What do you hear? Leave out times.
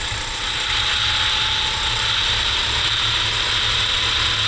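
Racing kart engine running hard, its note rising and falling as the kart accelerates and slows through corners, over a heavy rumbling wind noise.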